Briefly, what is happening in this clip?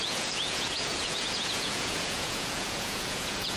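Birds chirping in scattered clusters of short, quick high notes over a steady background hiss.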